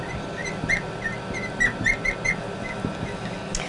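Felt-tip marker squeaking on a glass board as words are written, a string of short high squeaks in the first half, faint.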